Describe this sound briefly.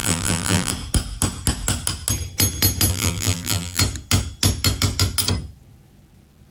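Several short hissing bursts.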